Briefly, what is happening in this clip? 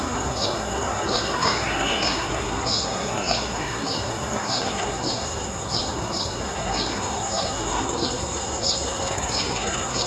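Outdoor park ambience.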